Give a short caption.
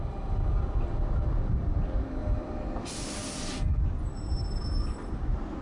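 Tram pulling in alongside and slowing: steady low rumble of wheels on the rails.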